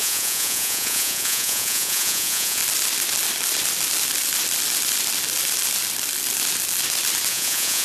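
Several ground fountain fireworks spraying at once: a steady loud hiss thick with fine crackling.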